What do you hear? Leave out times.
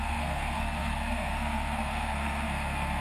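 Light aircraft's piston engine and propeller running steadily in flight, a loud constant drone with no change in pitch.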